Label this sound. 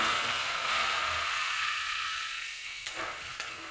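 frying food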